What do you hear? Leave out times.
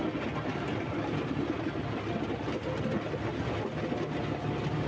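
John Deere 5210 tractor's three-cylinder diesel engine running steadily under load, driving a rotavator through dry soil.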